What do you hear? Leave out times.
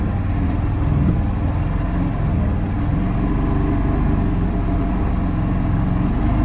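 Can-Am Defender HD10 side-by-side's Rotax V-twin engine running steadily under way, a continuous low drone with no big changes in speed.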